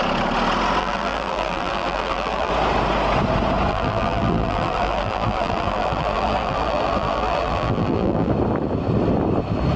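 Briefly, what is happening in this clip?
1975 John Deere 4630 tractor's turbocharged six-cylinder diesel engine running steadily while the tractor is driven.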